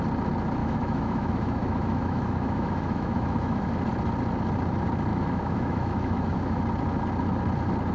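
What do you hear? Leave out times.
Detroit Diesel Series 60 engine of a 2002 MCI D4000 coach, heard on board, running steadily.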